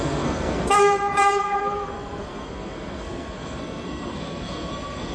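Kawasaki R211A subway train sounding two short horn blasts about half a second in, the second ringing on briefly, over the steady running noise of the train passing through the station.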